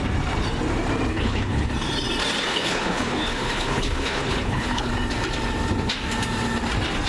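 The hydraulic arm of a McNeilus ZR automated side-loader garbage truck lifts a wheeled cart and tips it over the hopper. A steady hydraulic whine and scattered clanks and rattles from the arm and cart sit over the truck's running CNG engine.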